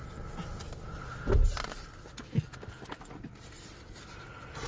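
Handling noise from the phone and menu in a vehicle cab: faint rustling and scraping, with one dull thump about a second in and a softer click a second later.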